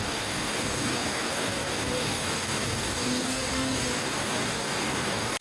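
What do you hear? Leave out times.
Angle grinder with a cutting disc running steadily as it cuts through a granite countertop slab.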